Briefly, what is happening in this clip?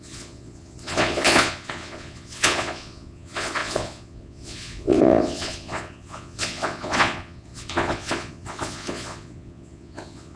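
Paper pages of a large pad being turned and handled: a string of irregular papery rustles and swishes.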